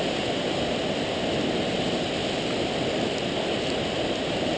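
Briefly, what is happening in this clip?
A waterfall and mountain torrent rushing steadily, an even roar of water.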